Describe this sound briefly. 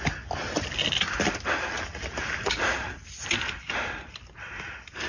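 Footsteps on loose rock: stones clattering and knocking irregularly underfoot, with dry brush scraping past and hard breathing.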